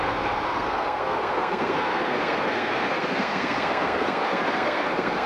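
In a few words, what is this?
freight train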